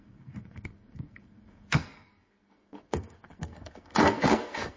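Sharp clicks and metallic rattling of a hex driver seating in and turning out a heat-loosened, thread-locked screw on an RC truck's metal chassis plate. One loud click comes about two seconds in, and the clicking grows denser in the last two seconds.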